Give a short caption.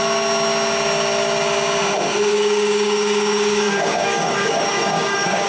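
CNC router's 65 mm spindle running at speed with a steady high whine, while the bit cuts the finishing pass of a 3D carve in hardwood. Under it.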